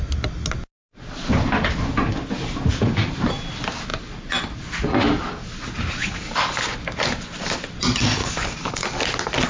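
Scattered knocks, clicks and rustling of things being handled on a kitchen counter, with a brief dropout to silence about a second in and denser rustling near the end.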